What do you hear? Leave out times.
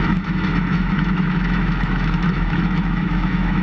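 Engine of a snowplow vehicle running at a steady, unchanging pitch while it drives and pushes snow with its front blade.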